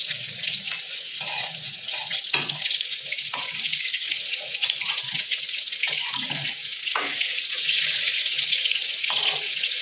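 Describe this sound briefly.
Eggplant slices (begun bhaja) frying in hot oil in a wok.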